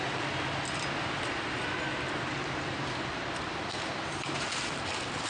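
Steady outdoor background hiss with a faint low hum, broken near the end by a few short sharp clicks and one brief high chirp.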